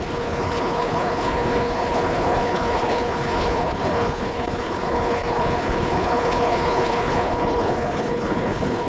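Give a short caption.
Ebro 470 tractor's diesel engine running steadily under load while pulling a Monosem pneumatic precision planter sowing corn, with a steady high whine over the engine noise.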